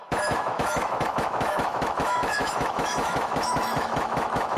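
Glock 19 Gen 5 9mm pistol fired in a fast, unbroken string of shots, with one short break just after the start. Hit steel plate targets ring under the shots.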